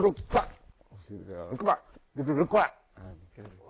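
A man's voice making short, sharp wordless calls with sliding pitch, several in a row, vocalising the accompaniment to a Balinese dance movement as he demonstrates it.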